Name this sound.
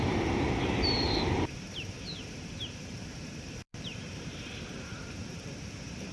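birds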